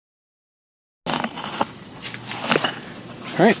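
Dead silence for just over a second, then faint garage room noise with a few light knocks or clicks, and a man's voice saying "Alright" near the end.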